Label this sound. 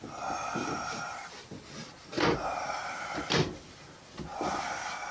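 shelf panel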